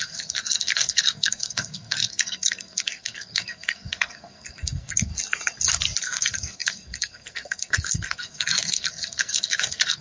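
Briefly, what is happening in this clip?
A cat chewing and biting pieces of raw squid close to the microphone.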